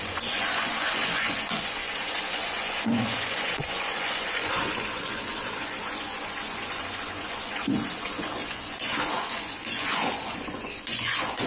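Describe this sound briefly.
Spice paste sizzling in oil in a karahi while a spatula stirs and scrapes the pan.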